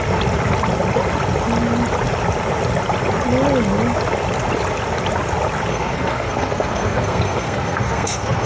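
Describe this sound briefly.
Whole turkey deep-frying in a pot of hot oil: a steady, dense sizzling and bubbling.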